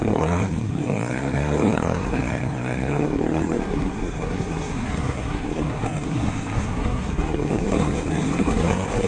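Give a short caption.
Off-road vehicle engine heard from an onboard camera, its pitch climbing and dropping over and over as it is ridden hard through the gears on a rough dirt track. Wind rush and rattling run throughout.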